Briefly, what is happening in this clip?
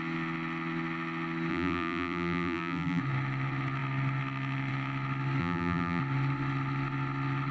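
Yamaha motorcycle engine under way, heard from the rider's seat with wind rush.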